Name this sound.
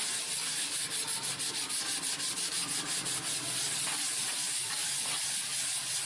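clothes iron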